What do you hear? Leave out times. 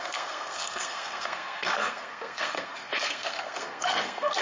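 Stunt scooter wheels rolling on concrete, with repeated sharp clacks and knocks of decks and wheels landing on the ramps and coping.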